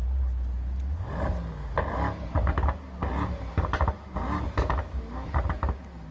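Mercedes-AMG GT 63 S twin-turbo V8 idling with a deep rumble, then, from about a second in, a rapid series of short rev blips with sharp exhaust crackles before it settles back to idle.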